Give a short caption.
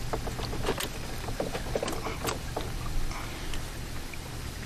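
Plastic clicks and knocks of a coolant hose and its fittings being handled and worked into place in the engine bay.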